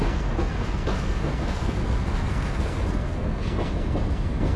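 Freight train's covered hopper cars rolling past close by, a steady heavy rumble with wheels clattering over the rail joints. A few short metallic squeaks sound through it.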